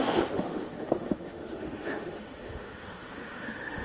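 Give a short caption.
Radio-controlled monster truck running on a dirt track: motor whine and tyres churning loose dirt.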